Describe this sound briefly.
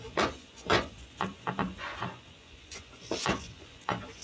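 Slotted spatula scraping and knocking against a frying pan in irregular strokes, loosening the egg so it doesn't stick.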